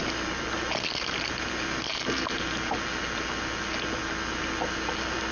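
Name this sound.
fishing tackle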